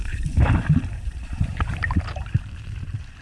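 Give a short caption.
Underwater sound as heard by a diver's camera.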